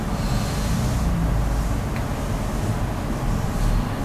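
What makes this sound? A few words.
rumble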